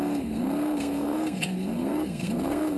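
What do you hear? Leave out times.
Formula Offroad buggy's engine, heard from inside the cockpit, revving up and dropping back again and again under hard driving, with knocks and clatters from the car in between.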